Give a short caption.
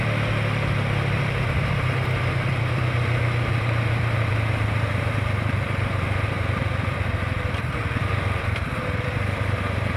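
Honda CBR500R's parallel-twin engine running on the road over steady road noise.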